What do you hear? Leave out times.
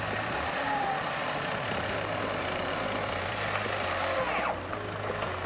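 Front-bumper electric winch on an off-road Jeep hauling its cable under load, its motor whining and shifting in pitch over the running engine.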